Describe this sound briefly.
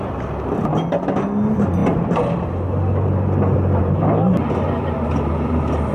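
Old banger race car engines running in the pits, with people talking around them.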